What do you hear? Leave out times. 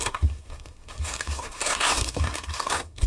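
Cardboard hobby box of 2021-22 SP Authentic hockey cards being torn open: irregular tearing and crinkling of the cardboard and the packaging inside.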